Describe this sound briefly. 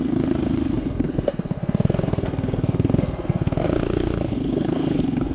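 Coleman CT200U minibike's small single-cylinder four-stroke engine running under throttle while riding over dirt, its pitch rising and falling as the revs change.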